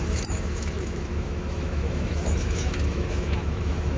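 Outdoor ambience: a steady low rumble on the microphone, with a sharp click about half a second in and some faint light, high jingling.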